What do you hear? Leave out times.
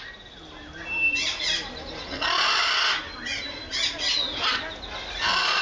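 Macaw screeching.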